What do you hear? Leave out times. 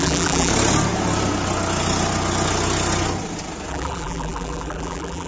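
Diesel farm tractor engine run hard as it works to pull free of deep, sticky paddy-field mud.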